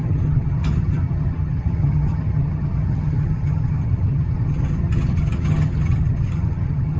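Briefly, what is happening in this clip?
A London bus engine running with a steady low drone, with occasional knocks and rattles.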